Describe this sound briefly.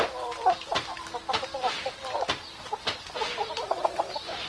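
Wet clothes slapped hard against a stone washing slab, a string of sharp smacks.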